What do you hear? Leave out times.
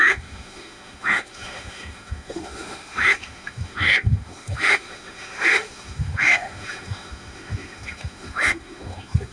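Mallard duck quacking.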